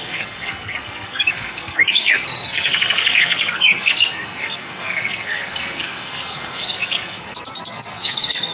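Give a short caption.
Birds chirping and singing over a steady faint background hiss, with repeated rapid trills among the scattered chirps.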